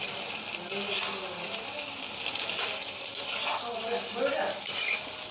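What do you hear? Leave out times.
A spatula stirring a thick jackfruit-seed and potato curry in a frying pan on low flame, with several sharp scrapes and knocks against the pan over a steady, gentle sizzle.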